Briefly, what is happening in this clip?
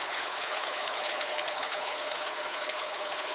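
O gauge model trains running on three-rail track: a steady motor and gear whine that slowly wavers in pitch, over a constant fine clicking of wheels on the rails.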